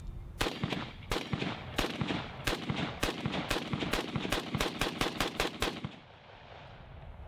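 Beretta ARX-100 semi-automatic rifle firing a rapid string of about twenty shots, each a sharp crack. The shots quicken from about three to about five a second and stop about five and a half seconds in.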